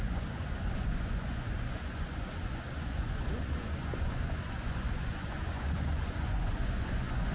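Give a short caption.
Steady low rumble of city road traffic, with no single vehicle standing out.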